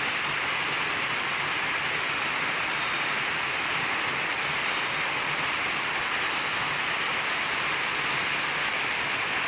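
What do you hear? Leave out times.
Small rocky cascade in a forest stream: a steady, even rush of falling water.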